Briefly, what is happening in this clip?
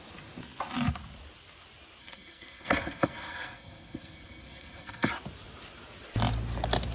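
Scattered knocks and taps of whole watermelons being handled on a table and of knives cutting through watermelon rind.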